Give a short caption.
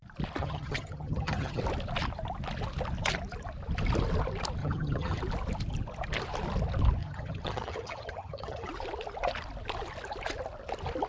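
Kayak paddle strokes in the water.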